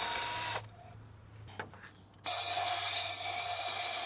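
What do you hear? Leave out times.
Drill spinning a brush of nylon zip ties inside an engine's intake port, scrubbing carbon buildup off an intake valve. It runs in several separate bursts that start and stop abruptly.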